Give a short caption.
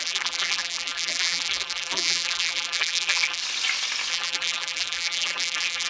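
Prawn heads frying in hot oil in a nonstick pan to make prawn oil.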